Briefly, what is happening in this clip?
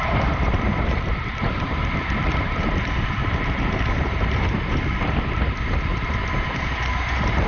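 Wind rushing over an action camera's microphone on a road bicycle at speed, with rumble from the tyres on the asphalt and a steady faint whine running through it.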